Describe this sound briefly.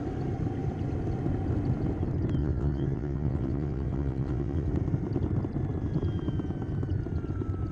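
Onboard sound of an RC jet model taxiing on asphalt: a steady rumble from the wheels and airframe rolling over the rough surface. Over it runs a faint motor whine that slides down in pitch and back up again as the throttle changes.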